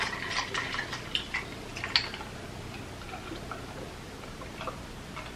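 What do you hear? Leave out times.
Ice cubes clinking against a drinking glass of water as it is lifted and tipped to drink.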